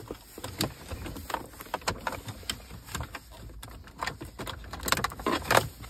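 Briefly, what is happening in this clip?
Hands working in a car dashboard during a radio install: plastic trim, a switch panel and wiring connectors clicking, knocking and rattling, with cables and clothing rustling.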